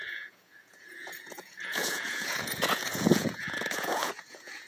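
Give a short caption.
Irregular crunching on packed snow, like footsteps, mixed with rustling handling noise on the phone's microphone.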